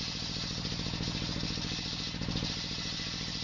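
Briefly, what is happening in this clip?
Engine-driven circular saw bench, its stationary engine running steadily and driving the blade by a belt while the blade rips a coconut-wood beam lengthwise.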